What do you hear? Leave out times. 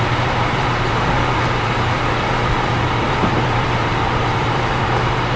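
JR Kyushu 813 series 200-subseries electric multiple unit, with Toshiba GTO VVVF traction equipment, running at a steady speed, heard from inside the car: a steady rumble of wheels on rail with a constant low hum.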